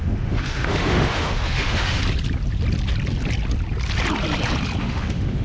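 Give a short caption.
Wind buffeting the microphone over the rush of water along the hull of a boat under way, with a steady low rumble and gusty surges.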